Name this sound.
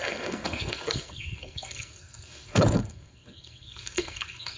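canoe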